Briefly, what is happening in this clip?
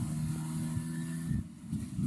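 Auto-rickshaw's small single-cylinder engine heard from inside the cabin while riding.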